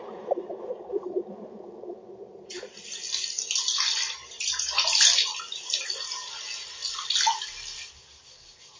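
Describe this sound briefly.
Water running into a bathtub.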